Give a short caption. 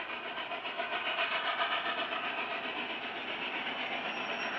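Peppercorn A1 Pacific steam locomotive 60163 Tornado working hard on the move, its rapid three-cylinder exhaust beat growing steadily louder as it approaches.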